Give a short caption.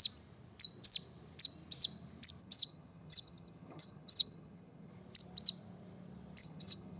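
Brown-throated sunbird calling.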